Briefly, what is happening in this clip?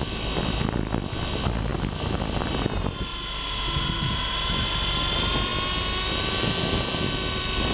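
WLtoys V913 electric RC helicopter in flight, heard from a camera mounted on it: a high motor whine over the rush of the rotor wash, the whine's pitch shifting up and down several times.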